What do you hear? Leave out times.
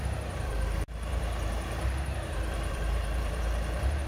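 The engine of a Kaystar Landtiger35 articulated four-wheel-drive rough-terrain forklift running as the machine is driven, a heavy low rumble that swells at times.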